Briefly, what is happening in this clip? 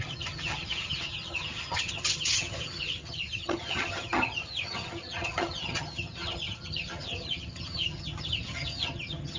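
Chickens clucking and chirping.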